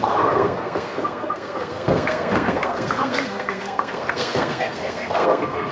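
Bowling alley din: people talking over one another, with a couple of sharp thuds and the rumble of bowling balls on the lanes.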